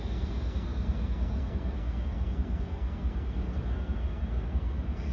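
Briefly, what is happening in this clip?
Steady low rumble of an Amtrak passenger train of double-deck Superliner cars at the platform.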